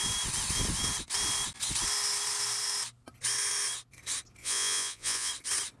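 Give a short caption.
Cordless DeWalt drill spinning a small wire wheel brush against a brake caliper bracket, scrubbing the pad-clip seats clean. The motor's whine and the bristles' scrubbing start and stop many times as the trigger is pulsed.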